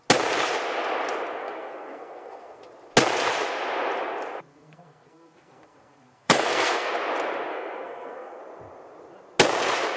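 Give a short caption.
Six hunting-rifle shots fired in three pairs.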